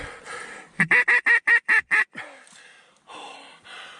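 Mallard duck call blown in a quick, evenly spaced string of about eight loud quacks, about a second in, in the manner of a hen mallard's greeting call to bring circling ducks in.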